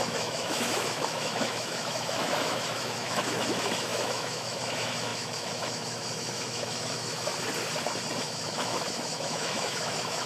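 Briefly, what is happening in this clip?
Small lake waves lapping and splashing against shoreline rocks, with irregular splashes over a steady high-pitched drone.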